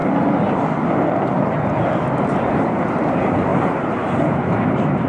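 Loud, steady jet noise from an F-22 Raptor's twin Pratt & Whitney F119 turbofans as the fighter pulls a tight, high-g turn with vapour streaming off its wingtips.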